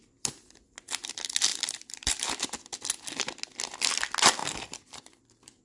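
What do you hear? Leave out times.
Trading card pack wrapper crinkling and crumpling in the hands as the pack is opened.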